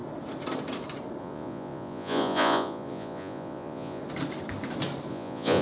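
Handling of a computer tower case: a few faint clicks, then one sharp knock about two seconds in as the case is laid on its side on the table.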